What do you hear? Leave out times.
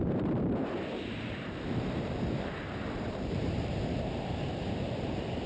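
Freefall wind rushing over a helmet camera's microphone.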